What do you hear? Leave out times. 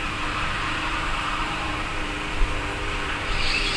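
Soft, scratchy rustling of a paintbrush dabbing acrylic paint onto paper, over a steady hiss.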